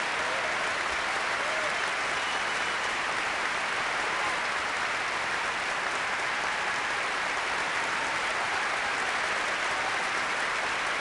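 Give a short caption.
Theatre audience applauding steadily and loudly, with a few faint shouts or cheers mixed in.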